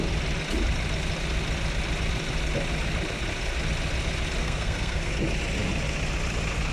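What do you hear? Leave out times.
Vehicle engine idling steadily, a continuous low hum, with a few faint short sounds over it.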